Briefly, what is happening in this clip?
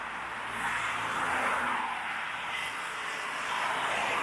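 Road traffic.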